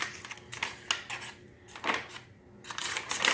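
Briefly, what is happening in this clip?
Scissors snipping open a packet, with the packet crinkling as it is handled.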